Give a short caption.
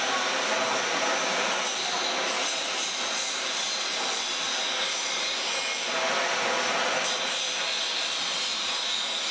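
Hexagonal metal seasoning drum turning with fried potato chips tumbling inside: a steady, dense rustling noise.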